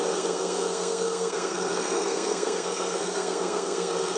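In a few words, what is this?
drill press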